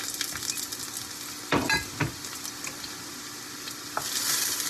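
Sliced mushrooms sautéing in oil in a metal frying pan, sizzling lightly, as a black serving spoon stirs them and knocks against the pan three times about two seconds in. The sizzle gets louder from about four seconds in.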